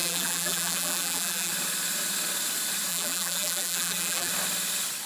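Homemade electric lift on an antique seed packing machine, hauling a seed bucket up its inclined track: a steady motor hum with machine noise, which cuts off shortly before the end.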